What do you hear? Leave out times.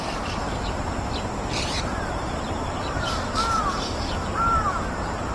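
A flock of birds calling.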